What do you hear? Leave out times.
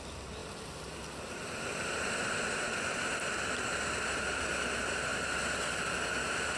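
A gas canister stove burning under a Kovea Alpine Pot Wide heat-exchanger pot of water as it comes up to the boil.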